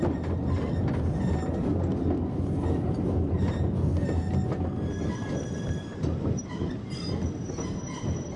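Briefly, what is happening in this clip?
Steam-hauled train running, heard from a carriage window: a steady rumble of wheels on rail with clicking over the joints.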